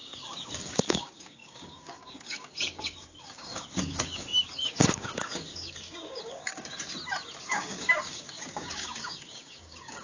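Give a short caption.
A small flock of naked neck chickens clucking, with high cheeping and many sharp clicks throughout.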